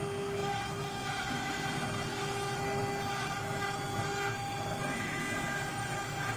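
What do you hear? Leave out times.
CNC router spindle running with a steady high whine while engraving a wooden board, over the hum and noise of the machine's drives. The whine dips briefly now and then.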